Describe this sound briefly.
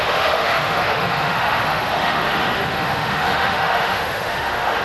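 Boeing 777-300 twin jet engines at takeoff thrust through the takeoff run and lift-off: a loud, steady rushing jet noise that swells as the airliner passes.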